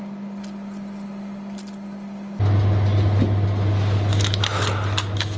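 Parchment baking paper crinkling, with small clicks and taps, as paper-lined loaf tins are handled, over a steady low hum that starts suddenly about two and a half seconds in.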